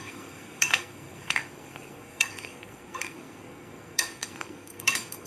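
A spoon stirring a mayonnaise-dressed vegetable salad in a glass bowl, clinking against the glass about eight times at irregular intervals.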